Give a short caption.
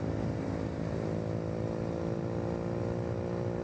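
Trail motorcycle engine under way, heard from the rider's seat.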